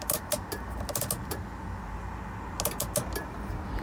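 Light, sharp clicks and taps of hard plastic inside a car cabin, about ten of them, in small clusters about a second in and near three seconds, over a faint low hum.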